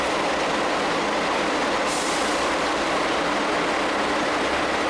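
Steady road traffic noise, buses and other vehicles running, with a brief hiss about two seconds in.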